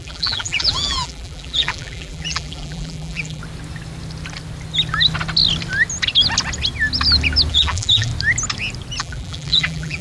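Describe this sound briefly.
Male hooded orioles singing and calling in clusters of short, quick whistled and chattering notes. Light splashing water from the birdbath fountain and the bathing birds runs underneath.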